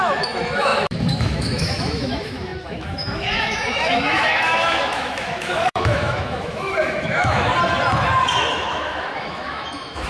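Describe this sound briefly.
Basketball game sounds in an echoing gym: the ball bouncing on the hardwood, sneakers squeaking in short high chirps, and players and spectators calling out indistinctly.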